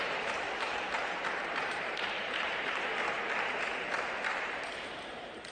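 Spectators applauding, a dense patter of clapping that thins out and dies away near the end.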